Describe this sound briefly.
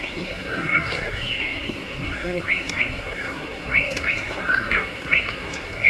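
Small birds calling in bushland.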